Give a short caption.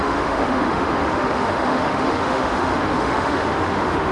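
Steady wind noise on the camera microphone across an open rugby pitch.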